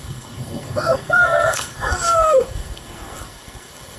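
A rooster crowing once, faint, starting about a second in; the crow lasts about a second and a half and ends on a falling note. A single sharp click sounds partway through it.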